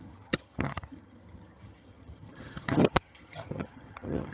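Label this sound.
dog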